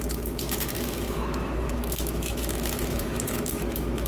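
A small clear plastic bag of screws crinkling and crackling as fingers pull it open, in many small irregular crackles.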